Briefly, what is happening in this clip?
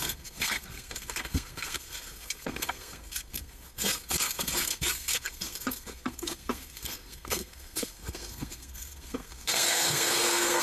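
Light clicks and knocks as rubbish is picked out of a car's floor well.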